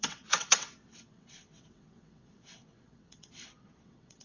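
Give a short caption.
Keystrokes on a computer keyboard: scattered light key clicks.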